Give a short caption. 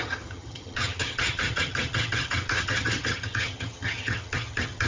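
Small steel parts on a wooden vise's threaded screw clicking lightly as a steel rod is worked by hand through the cross hole of a hex coupling nut: a short patter of small clicks.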